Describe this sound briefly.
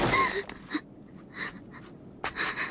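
A young woman's pained gasps and short, labored breaths as she struggles up from the ground, badly hurt.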